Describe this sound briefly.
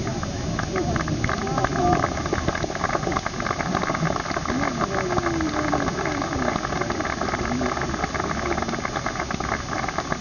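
Crowd of spectators clapping in a steady patter of many hands, with voices chattering underneath.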